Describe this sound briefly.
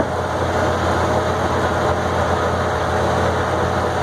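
Engine-driven circular sawmill running, its large head saw blade spinning.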